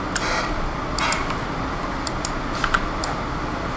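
About eight faint, scattered clicks from a computer mouse and keyboard, over low room noise.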